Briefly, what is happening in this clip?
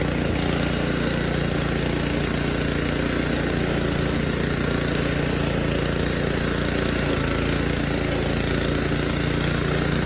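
Honda UM2460 walk-behind grass cutter's engine running steadily.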